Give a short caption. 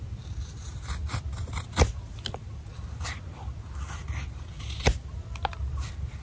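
Carving knife taking thin shaving cuts along the handle of a dried wooden spoon: faint scraping strokes, with a handful of sharper clicks as the blade cuts through the wood.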